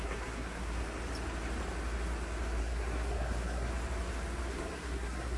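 Steady low rumble of a boat under way, with no break or change.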